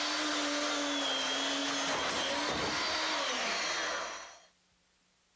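Hand-held power tool's motor running at a steady high speed while carving a turkey. It dips briefly in pitch about three seconds in, then winds down and stops a little over four seconds in.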